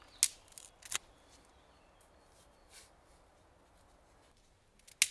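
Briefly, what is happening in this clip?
A few sharp, short clicks and snaps, about five in all, from hands working damp clay and thin wooden sticks, over a faint outdoor background.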